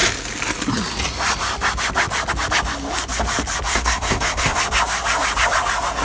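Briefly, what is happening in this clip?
A cloth rubbing teak oil into a vehicle's plastic trim in quick, even strokes.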